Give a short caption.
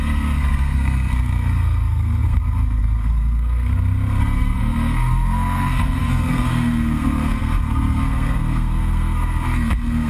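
Yamaha TDM 900's parallel-twin engine heard from a bike-mounted camera while riding twisty curves, its revs repeatedly falling off and rising again as the rider rolls off and accelerates through the bends, over steady wind rush.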